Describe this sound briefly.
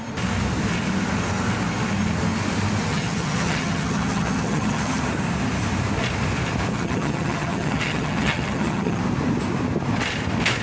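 Hong Kong double-decker electric tram running along the street, heard from inside on the upper deck: a steady rumble of wheels on rails.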